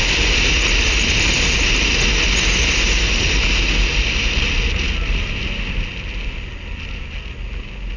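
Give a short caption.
A motorcycle being ridden, with heavy wind noise rumbling on the microphone over the engine.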